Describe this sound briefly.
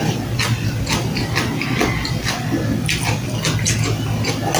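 Close-miked chewing of rice and fried chicken.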